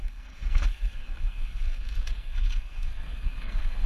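Mountain bike descending a gravel trail at speed: heavy wind buffeting on the microphone over tyre noise on loose gravel, with a few sharp clatters from the bike rattling over bumps.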